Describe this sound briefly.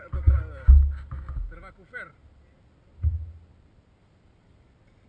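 Wind gusting on an outdoor camera microphone in irregular low rumbles, with a few sharp knocks.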